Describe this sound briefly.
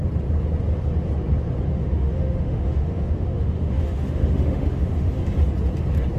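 Heavy snowplow truck heard from inside the cab while driving through snow: a steady, low engine and drivetrain rumble.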